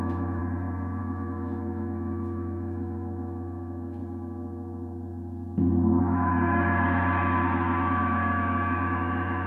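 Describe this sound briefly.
28-inch Oetken Sedna planetary gong, tuned to 181.6 Hz (F#2), played with a soft fluffy mallet: it rings long and fades slowly.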